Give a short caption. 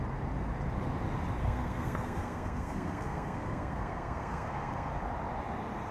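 Steady rush of wind and riding noise on a bicycle-mounted camera's microphone, with car traffic on the adjacent road.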